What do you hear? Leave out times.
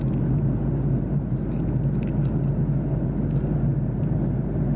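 Steady low drone of an Airbus A330-300 cabin in flight, heard from an economy seat.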